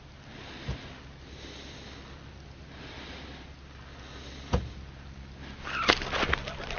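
Close breathing, in and out about every second and a half, with a single sharp knock about four and a half seconds in. From about five and a half seconds in, a louder run of quick clicks and rattles sets in as a fish is fought on a bent rod.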